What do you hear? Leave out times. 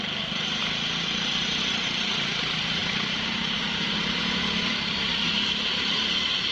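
Go-kart engine running steadily at racing speed, picked up by a camera mounted on the kart.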